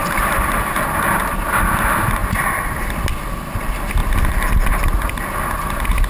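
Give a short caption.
GT Peace 9'r steel hardtail mountain bike rolling over a rutted dry-dirt singletrack. Wind buffets the camera microphone, the tyres rumble on the dirt, and a few sharp knocks and rattles come as the bike jolts over the bumps.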